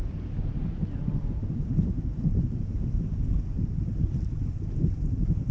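Wind buffeting the microphone of a camera on a parasail's tow bar, an uneven low rumble that gusts up and down.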